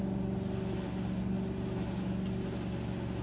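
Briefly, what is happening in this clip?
Truck-mounted leaf vacuum loader running steadily and sucking up raked leaves through its wide intake hose.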